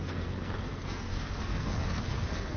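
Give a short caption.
Wind rumbling on the microphone over a steady wash of water along the hull of a sailboat under way.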